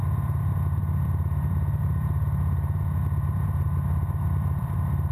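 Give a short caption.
Breezer ultralight aircraft's engine and propeller running steadily in flight: a constant low drone.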